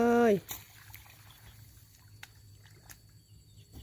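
A voice holding a drawn-out final syllable for about half a second, then a quiet outdoor background with a low steady hum and a few faint scattered clicks.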